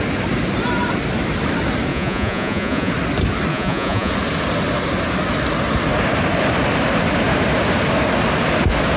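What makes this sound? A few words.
flowing water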